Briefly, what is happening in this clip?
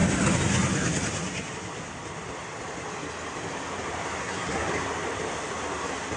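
A train running past at speed.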